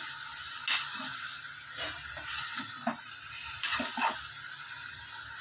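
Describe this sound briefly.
A metal spoon stirring sliced green chillies in an aluminium pressure cooker, knocking and scraping against the pot over a steady sizzle of frying.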